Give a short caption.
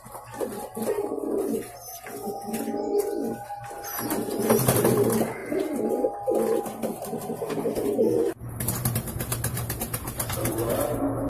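Fancy pigeons cooing repeatedly, mixed with splashing and rustling from birds bathing in a shallow tub of water.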